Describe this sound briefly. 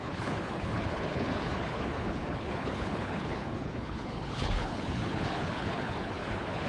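Small waves breaking and washing up a sandy beach.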